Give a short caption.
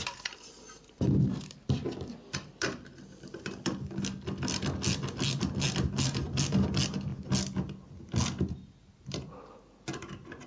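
Ratcheting screwdriver clicking in runs of rapid clicks as bolts are tightened against nylock nuts on a CNC plate's wheel assembly.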